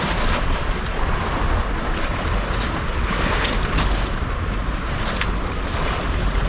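Wind blowing across the microphone over the sea washing against a rocky shore: a steady rushing with a heavy low rumble.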